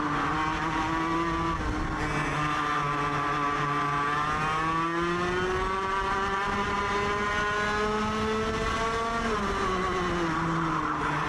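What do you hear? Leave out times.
IAME KA100 100cc two-stroke kart engine at racing speed, its pitch falling as it slows for corners and rising again on the straights, several times over.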